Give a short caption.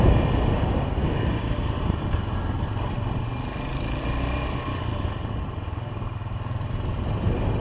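Yamaha XT 500's single-cylinder four-stroke engine running as the motorcycle is ridden, with wind noise on the microphone.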